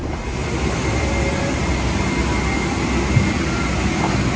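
Steady drone of a parked Boeing 777-300ER's cabin air system during boarding, with a faint steady high whine over it. A single soft thump about three and a half seconds in.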